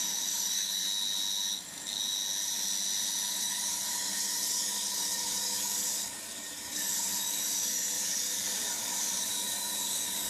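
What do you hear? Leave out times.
Bandsaw running steadily with its blade cutting through a thin wooden board, a high hiss over the machine's hum.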